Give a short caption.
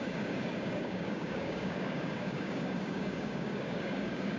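ED4M electric multiple unit approaching and passing at speed.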